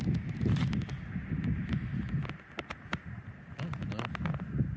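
Wind buffeting the microphone as a loud, uneven low rumble, with scattered sharp clicks throughout and a short low hum near the end.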